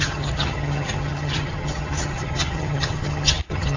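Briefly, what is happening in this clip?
Close-miked eating sounds: noodles slurped and chewed, with wet mouth smacks and clicks, over a steady low hum.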